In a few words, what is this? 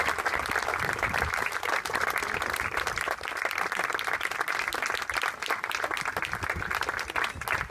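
applause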